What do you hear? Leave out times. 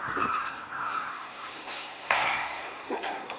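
Crows cawing, a series of harsh calls at some distance.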